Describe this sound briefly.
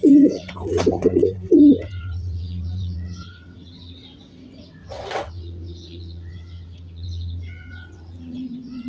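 Nestling birds cheeping in many short, high-pitched chirps, the begging calls of chicks gaping to be fed.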